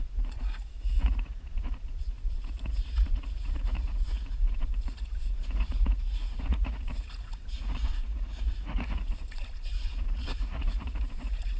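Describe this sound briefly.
Footsteps on wet tidal mud and sand with irregular knocks and scrapes, over a steady low wind rumble on the microphone.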